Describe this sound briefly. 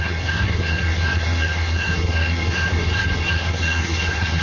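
An approaching diesel locomotive.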